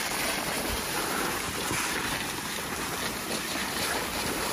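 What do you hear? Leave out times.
Cross-country skis swishing over groomed snow in a steady noisy glide, with some wind on the microphone.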